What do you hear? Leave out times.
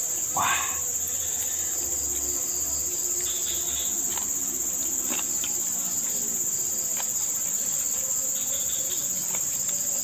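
Steady high-pitched insect chorus running throughout.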